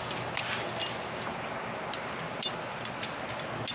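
Handling of a plastic window deflector and a small cutter: three or four short sharp clicks spread across the few seconds, over a faint steady hum.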